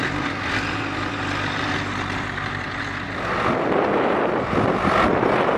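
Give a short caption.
Diesel engines of a Massey Ferguson 1035 DI tractor and a JCB 3DX backhoe loader running at work.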